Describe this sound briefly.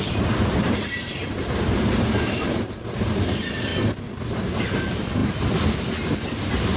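Train cars rolling past, wheels clacking over the track and squealing in short high-pitched bursts that come and go.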